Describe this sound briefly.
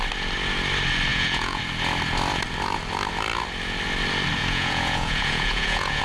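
Motocross dirt bike engines running and revving again and again, with the pitch rising and falling throughout.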